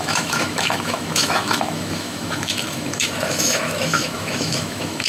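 Close-up mukbang eating: a person chewing with the mouth open, making a string of short, wet smacking clicks.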